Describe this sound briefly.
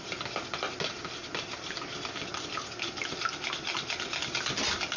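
Chopsticks beating raw eggs in a bowl: rapid, continuous clicking of the sticks against the bowl.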